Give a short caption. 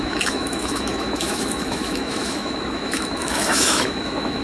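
Close-miked sounds of a person eating rice and curry by hand: wet chewing and mouth smacks, with many short scattered clicks and soft squelches as fingers mix the rice. A faint steady high-pitched whine runs underneath.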